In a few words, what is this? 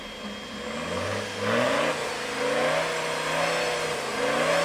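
car engine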